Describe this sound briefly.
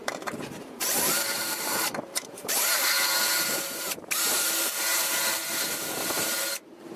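Cordless drill boring through a metal underbody shield. It runs in several bursts, its whine rising as the motor spins up and falling as it stops, with short pauses between.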